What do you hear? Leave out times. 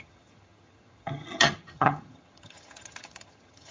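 Dried slime with sprinkles and straw bits being peeled, stretched and squeezed by hand.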